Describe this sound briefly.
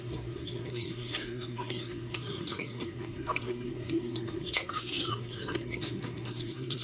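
Cutlery and dishes clinking.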